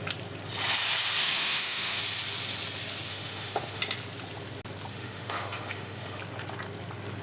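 Hot sesame-oil tempering with mustard seeds, shallots and curry leaves poured from a small ladle into mutton curry: a loud sizzling hiss starts about half a second in and dies down over a couple of seconds. After it comes a lower crackle with a few light clicks.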